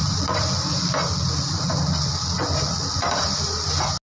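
A spatula stirs and tosses rice and boiled vegetables on a hot tawa. A steady sizzle runs under about five short scrapes of the spatula against the pan. The sound cuts out for a moment just before the end.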